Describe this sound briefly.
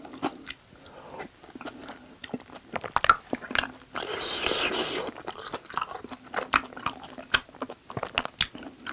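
Close-miked chewing of soft, chewy tteokbokki rice cakes in spicy sauce: a steady stream of wet mouth clicks and smacks.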